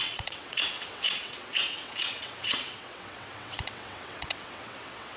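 Small lighter struck again and again to burn and seal the freshly cut end of a Dyneema line: seven sharp clicks about half a second apart, then two quick double clicks near the end.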